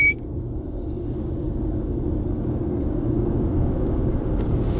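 Steady low road rumble of a car driving at speed, heard from inside the cabin. A whistled note cuts off just at the start.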